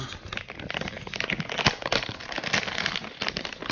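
Clear plastic parts bag crinkling and crackling as it is handled and opened, in a quick irregular run of sharp rustles.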